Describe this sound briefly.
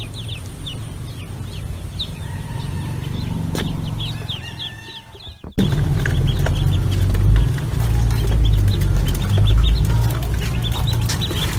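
Ducklings peeping, with many short, high chirps repeated throughout.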